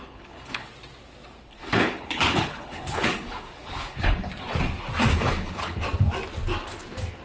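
Labrador retriever playing tug-of-war over a flexible plastic bucket: a sharp knock about one and a half seconds in, then a run of irregular knocks and scuffs of the bucket and paws on a wood floor, mixed with the dog's play noises.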